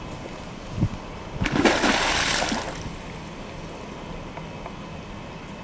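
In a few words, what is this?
beaver splash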